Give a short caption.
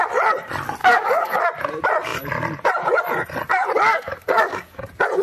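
Mixed-breed guard dog barking and growling in quick, continuous bursts while biting and tugging at a stick held out to it.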